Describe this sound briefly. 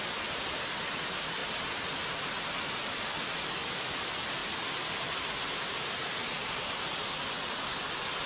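Mountain stream rushing over mossy boulders in small cascades, a steady rush of water.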